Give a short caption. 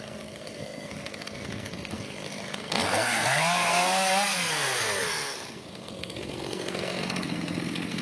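Stihl MS181 two-stroke chainsaw dropping to idle after a cut.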